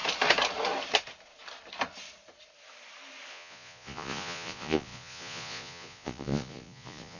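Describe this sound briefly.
Hands fitting a blind into wooden side channels at a van window: wood rubbing and scraping, with scattered short knocks and clicks.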